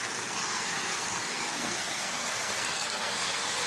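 Lionel 1993 Scout toy steam locomotive pulling freight cars on three-rail O-gauge track: a steady rushing of metal wheels on the rails, a little louder near the end as the locomotive comes close.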